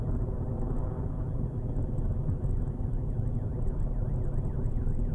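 Steady, deep rumble of a Soyuz-2.1a rocket's kerosene-oxygen first-stage engines in flight, heard from the ground as the rocket climbs away.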